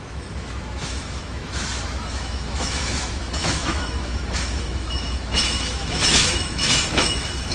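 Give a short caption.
Passenger train pulling out slowly, heard from the coach doorway.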